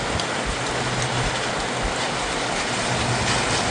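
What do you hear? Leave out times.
Steady rain falling in a blustery wind, with scattered sharp taps of drops landing close by.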